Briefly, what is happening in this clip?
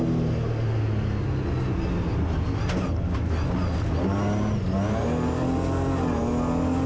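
BMW rally car's engine heard from inside the cockpit, revving hard up through the gears.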